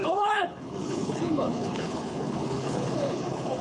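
A loud whoop about half a second in, then a steady rumble of a Dodge Caravan minivan's engine idling under people's chatter, with a laugh near the end.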